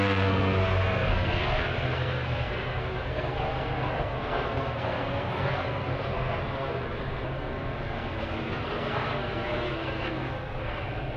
moto grand prix qualifying one ... wellington straight ... olympus ls 14 integral mics ...
England, United Kingdom, 28 August